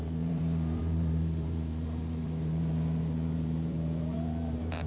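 Turboprop airliner's engine and propeller heard from inside the cabin: a loud, steady drone with a deep, even hum. Two sharp clicks come close together near the end.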